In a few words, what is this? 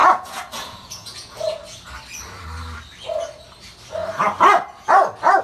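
dog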